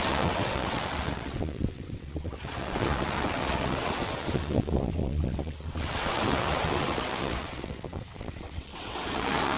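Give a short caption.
Small waves breaking and washing up a pebble beach.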